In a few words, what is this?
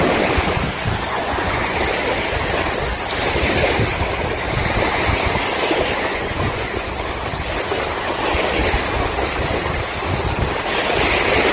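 ocean waves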